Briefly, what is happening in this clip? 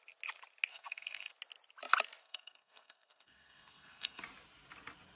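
Light metallic clicks and taps of a screwdriver working slotted screws and handling the sheet-metal cover of a National 160 cash register.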